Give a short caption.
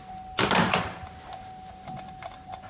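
Scattered clicks, knocks and rattles of a compression tester's hose and fittings being unscrewed and moved by gloved hands over the engine's spark-plug wells between cylinder readings.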